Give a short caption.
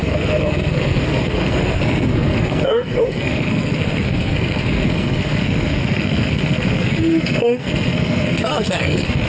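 Go-kart engine running steadily at speed, heard from onboard the kart.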